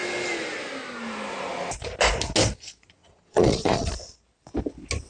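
A power-tool motor humming steadily, then winding down with a falling pitch as it is switched off after edge routing. Then several sharp knocks and clatters as bar clamps are released and handled on the panel.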